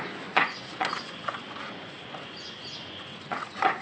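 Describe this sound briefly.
Hands crumbling lumps of dry compacted soil in a plastic bucket.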